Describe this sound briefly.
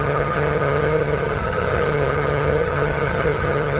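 Blade 350 QX quadcopter's four brushless motors and propellers whining steadily in flight, heard from the GoPro mounted on the drone. The pitch wavers slightly as the motor speed changes.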